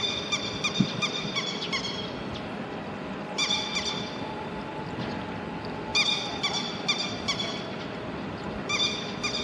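Grey-headed lapwing calling: four bursts of sharp, high, ringing notes repeated about four times a second. This is the wary call of a parent lapwing guarding its chicks.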